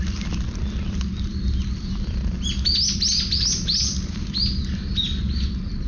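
A small songbird chirping: a quick run of sharp, high chirps starting about two and a half seconds in, followed by a few fainter ones.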